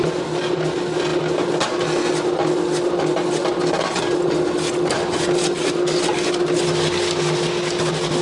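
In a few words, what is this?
vegetable slicer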